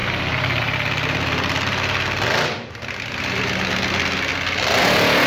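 Monster truck engine running loud, easing off briefly about two seconds in, then climbing to a louder, fuller run near the end.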